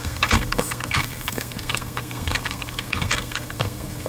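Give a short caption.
Computer keyboard keys clicking in short irregular runs of taps.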